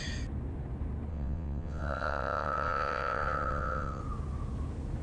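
A woman's breath: a short breath at the very start, then about two seconds in a long nasal sigh that trails downward in pitch and fades by about four seconds.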